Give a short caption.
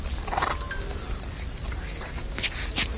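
Siberian husky puppy eating ice, licking and crunching at the frozen surface.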